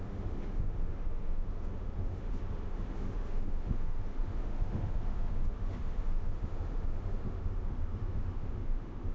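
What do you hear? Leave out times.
Heard from inside the cabin, a BMW E90 330i's straight-six engine accelerating hard.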